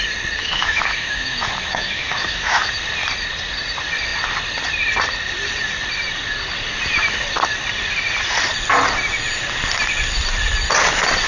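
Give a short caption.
Night insect chorus of crickets.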